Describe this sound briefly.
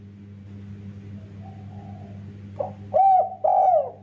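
Spotted dove (tekukur) cooing.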